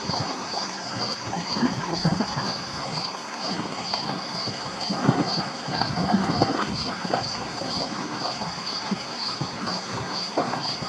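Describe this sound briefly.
A lion chewing on a warthog carcass, with irregular soft crunching and tearing sounds, over insects chirping in a steady, rapid pulsing rhythm.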